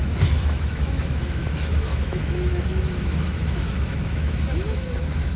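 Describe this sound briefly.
Outdoor ambience: a steady low rumble with a few faint, short, high chirps and faint distant voices.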